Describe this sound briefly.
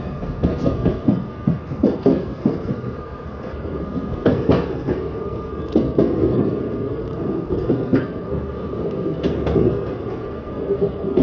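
RER commuter train running on the rails, heard from inside the carriage: a continuous rumble broken by repeated clacks of the wheels over rail joints, with a steady high whine underneath.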